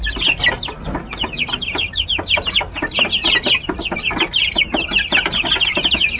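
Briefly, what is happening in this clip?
A flock of 38-day-old Silver Laced Wyandotte chicks calling constantly, many short high cheeps overlapping.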